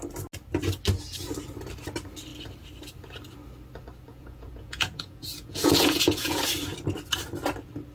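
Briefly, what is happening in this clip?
A sheet of white A4 paper being folded and creased by hand.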